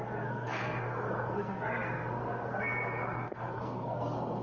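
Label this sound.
wrestling ring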